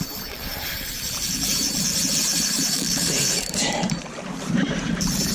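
Steady rush of flowing river water, with rustling handling noise close to the microphone.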